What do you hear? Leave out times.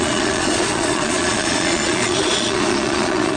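Bandsaw running steadily and cutting a walnut saw-handle blank along a curved line, the blade rasping through the wood over the motor's hum, the cutting noise swelling and easing as the feed varies.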